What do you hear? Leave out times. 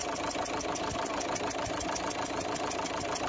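Opel Zafira 1.9 CDTI four-cylinder diesel idling with a rapid, even ticking at the number-2 injector: compression escaping past the injector's failed copper sealing washer.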